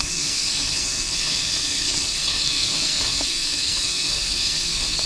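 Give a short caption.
Strips of bacon sizzling on the grill grate of a propane camp stove.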